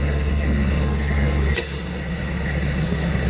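2011 GMC Yukon Denali's 6.2 L V8 idling steadily just after start-up, heard from inside the cabin. A sharp click about halfway through, after which the rumble is quieter, and another click near the end.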